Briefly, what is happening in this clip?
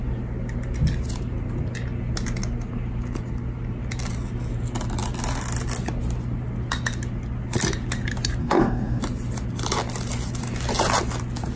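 Plastic shrink-wrap being torn and crinkled off a boxed disc set, with a few sharp clicks.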